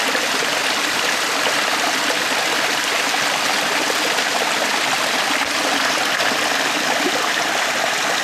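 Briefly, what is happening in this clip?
Small stream running steadily over rocks, water splashing and trickling down a little cascade.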